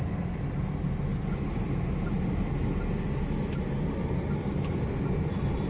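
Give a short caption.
Inside the cabin of a moving Mahindra car: the engine and tyres make a steady low rumble on the road, with a few faint clicks.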